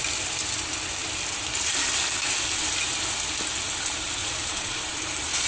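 Rice-and-urad-dal vada batter deep-frying in hot oil: a steady sizzle with fine crackling.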